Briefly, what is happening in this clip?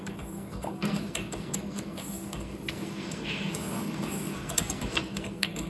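Typing on a computer keyboard: scattered runs of key clicks, with a faint steady hum underneath.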